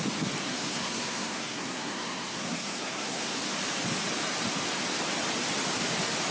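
Steady hiss of a thunderstorm's rain and strong wind, with no breaks or claps.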